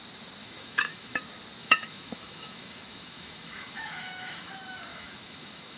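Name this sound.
rooster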